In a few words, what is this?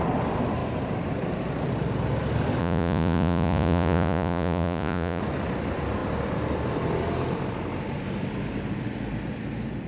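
traffic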